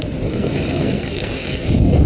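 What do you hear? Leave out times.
Wind rushing over the microphone and skis sliding on packed snow during a downhill ski run. The low rumble swells in surges.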